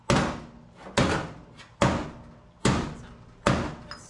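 Hammer blows on the dented sheet-metal front passenger side of a 1979 Ford F250, banging the dent out: five evenly spaced strikes a little under a second apart, each ringing out briefly.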